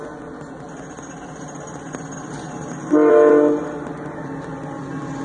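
BNSF diesel locomotive's multi-note air horn sounding one blast of just under a second, about two and a half seconds in, over a steady background rumble.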